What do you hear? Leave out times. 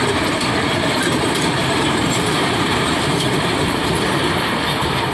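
Wacky Worm kiddie roller coaster train running along its steel tube track, a steady rumble and rattle of wheels and cars.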